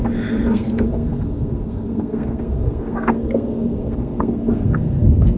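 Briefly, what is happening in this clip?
Water lapping and sloshing against the hull of a small inflatable boat, over a steady low hum, with scattered light clicks and ticks.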